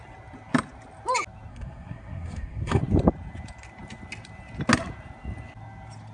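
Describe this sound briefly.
Stunt scooter rolling on concrete, its wheels rumbling, with a series of sharp clacks as the deck and wheels slap down from tricks.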